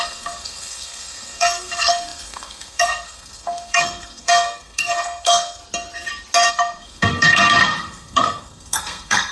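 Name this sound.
frying pan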